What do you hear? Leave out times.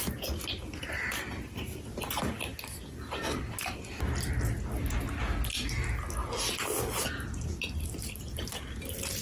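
Wet chewing and lip smacking of rice and curry eaten by hand, with soft squelches as fingers mix the rice and curry on a plate; many short sharp clicks scattered throughout.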